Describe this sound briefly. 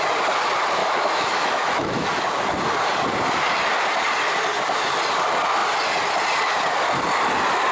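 Express train hauled by a WAP-4 electric locomotive passing at high speed.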